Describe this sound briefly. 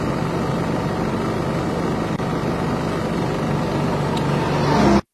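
A motor vehicle engine running steadily at idle.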